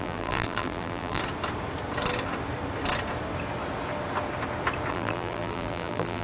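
Ratchet wrench clicking in short runs about once a second, then fainter scattered ticks from about three seconds in, as it backs out the long inner bolt of a toe link.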